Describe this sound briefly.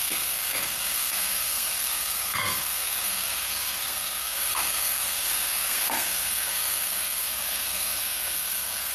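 Chopped onions, green chillies, garlic and ginger hitting hot coconut oil in a nonstick kadai and sizzling, the sizzle starting suddenly and slowly dying down as the oil cools under the vegetables.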